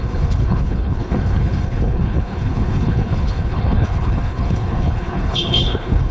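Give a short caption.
Steady low rumble of a slowly moving open-sided vehicle heard from on board.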